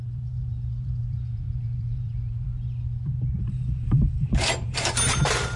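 Two short bursts of splashing about two-thirds of the way through, with scattered knocks around them, over a steady low hum. A thin, steady high tone starts right after the splashing and holds to the end.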